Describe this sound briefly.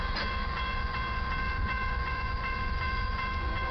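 Railroad grade-crossing bell ringing continuously as one steady tone, over the low rumble of a BNSF diesel freight train at the crossing.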